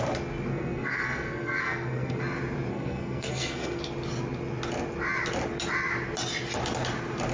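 Metal utensils and dishes clinking and knocking in a scattered series of sharp clicks, the loudest cluster near the end, as the cooked chicken chukka is handled. A crow caws in the background, two calls about a second in and two more about five and a half seconds in, over a steady low hum.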